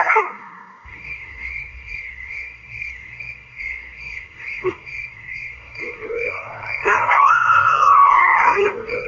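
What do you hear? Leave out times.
Wolves howling.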